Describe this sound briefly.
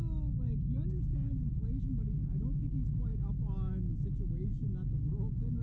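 Steady road and engine rumble inside the cabin of a moving Honda car, with a man's voice talking on and off over it.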